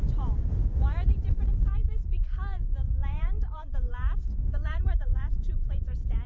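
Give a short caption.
Strong wind buffeting the microphone: a loud, continuous low rumble that sits under a woman's excited talking and laughing.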